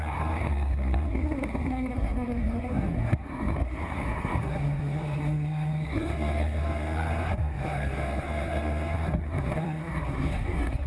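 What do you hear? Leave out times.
Suzuki RG500's square-four two-stroke engine running hard on track, heard from on board: the engine note rises and falls with the throttle, with a few brief dips in the sound.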